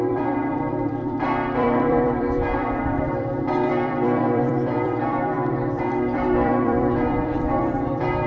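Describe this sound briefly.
Several church bells ringing together in a continuous, overlapping peal.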